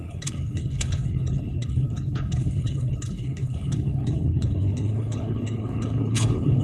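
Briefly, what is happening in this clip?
Inside a taxi cabin.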